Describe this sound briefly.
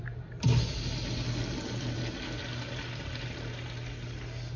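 American Standard WashBrook urinal flushing through its flush valve.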